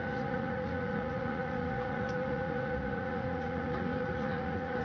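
Steady whine of a Ryanair Boeing 737's running machinery heard from inside the cabin: a few level tones over a low rumble, holding unchanged.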